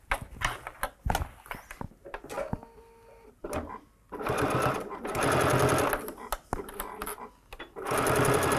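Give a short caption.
Electric sewing machine stitching through layers of quilted fabric, running in short bursts.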